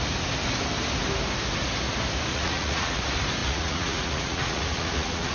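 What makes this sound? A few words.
waterfall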